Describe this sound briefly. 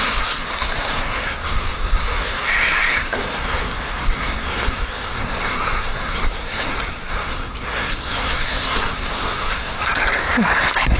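Mountain bike riding over a wet, grassy mud track: a steady rush of tyres through grass and mud, with scattered knocks from bumps and wind on the microphone.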